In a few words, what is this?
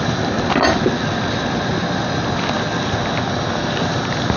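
knife chopping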